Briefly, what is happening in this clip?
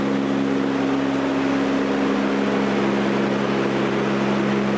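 Four Allison 501 turboprop engines and propellers of a Lockheed L-188 Electra, heard inside the cabin in flight: a steady drone with a low hum of several propeller tones, some of which swell and fade, over a rush of air noise.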